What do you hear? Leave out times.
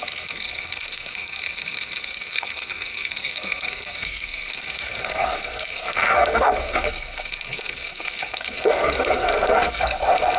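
Underwater ambience as picked up by a diver's camera: a steady crackling hiss.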